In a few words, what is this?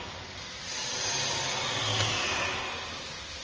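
packaging machine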